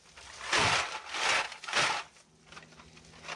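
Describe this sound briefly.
Plastic trash bags full of aluminum cans being handled and shifted.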